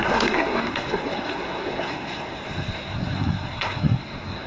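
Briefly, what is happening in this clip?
Electric commuter train running away from the crossing, its noise fading.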